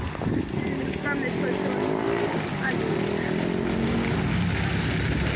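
A vehicle engine running with a steady low drone, its pitch gliding slightly about halfway through, with faint voices in the background.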